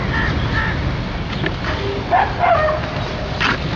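Steady outdoor background noise with a few short distant animal calls, two of them about two and a half seconds in.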